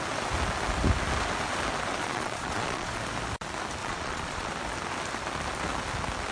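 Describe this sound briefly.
Heavy rain falling steadily in an even hiss.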